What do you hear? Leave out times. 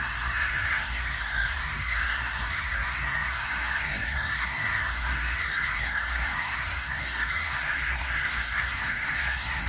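Electric dog grooming clippers running steadily, going back over a dog's cottony coat.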